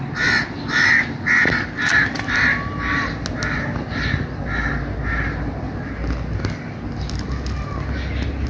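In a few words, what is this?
bird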